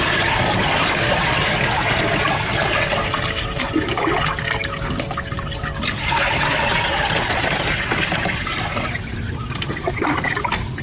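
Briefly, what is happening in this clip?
Water poured from a plastic bucket into a knapsack sprayer's tank, splashing through the strainer in the filler opening.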